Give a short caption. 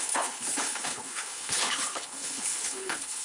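Handling clatter: a few knocks and clicks as a halter with metal buckles is put away into a metal tack locker and its door is handled.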